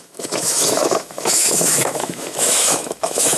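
A hard plastic food-storage container being handled, with its lid and handles rubbing and scraping in uneven rustles that come and go.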